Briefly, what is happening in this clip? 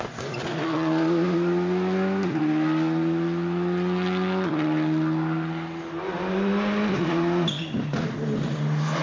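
Škoda Fabia RS Rally2's turbocharged 1.6-litre four-cylinder engine driven flat out through tarmac bends, revs climbing and dropping sharply with rapid gear changes.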